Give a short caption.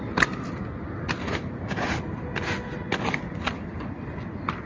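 A small plastic toy shovel scraping and digging into loose soil.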